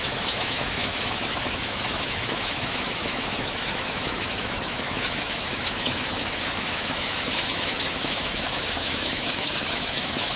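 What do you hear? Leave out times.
Heavy rain pouring down steadily, spattering on wet concrete steps with water running over them.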